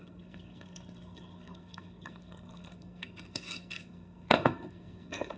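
Sake poured from a glass bottle into a wine glass: a faint trickle, then a few light glassy clinks and knocks in the second half, the sharpest one about two thirds of the way in. A steady low hum runs underneath.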